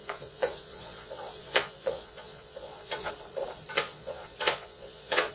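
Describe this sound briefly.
Diced pumpkin and egg sizzling in a frying pan, with a steady high hiss, while a wooden spatula stirs them, knocking and scraping against the pan many times.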